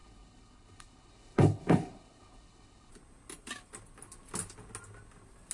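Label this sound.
glass jug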